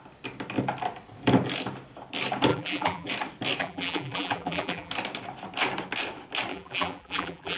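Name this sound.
screwdriver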